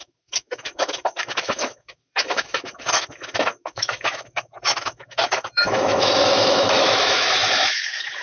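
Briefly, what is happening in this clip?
Scattered metallic clinks and knocks of a steel plate and hand tools being handled and set in a Kurt vise on a milling machine table.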